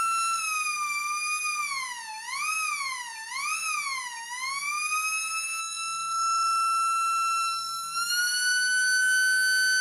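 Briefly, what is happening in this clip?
A resin 3D-printed tornado siren, spun by a miniquad brushless motor at 12 volts, wails very loudly on one high tone.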